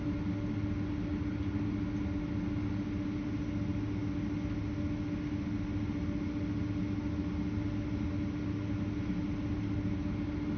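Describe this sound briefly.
Boeing 767-300ER jet engines idling during taxi, heard from inside the cabin: a steady drone with a strong even hum and a low rumble, holding level without spooling up.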